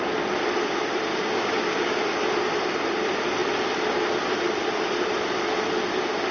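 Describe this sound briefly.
De-icing truck spraying fluid onto an aircraft wing over a steady engine hum.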